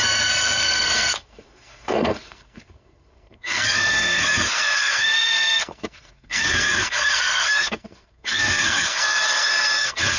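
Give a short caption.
Cordless drill running in a series of short bursts, each spinning up with a rising whine, as a twist bit bores through a wooden handle scale using the holes in a machete's tang as a guide.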